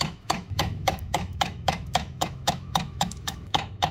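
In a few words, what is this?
hand saw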